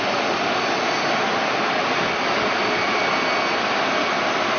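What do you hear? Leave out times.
Boeing 747-400D's four jet engines running at taxi power as the airliner taxis: a steady rushing roar with a faint high whine held throughout.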